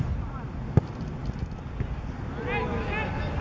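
A football being kicked twice on a grass pitch: a sharp thud about half a second in and another near the end, with players shouting and wind rumbling on the microphone.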